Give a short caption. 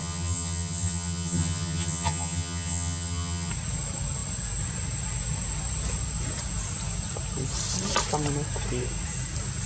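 Insects chirring in one steady high tone over a low rumble.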